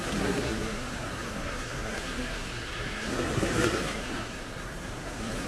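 Small waves breaking and washing up a sandy beach, with one surge louder about three and a half seconds in.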